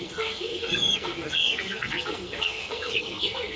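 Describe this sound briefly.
A flock of two-month-old Giriraja and Gramapriya chickens peeping and clucking together, a constant chatter of many short overlapping calls.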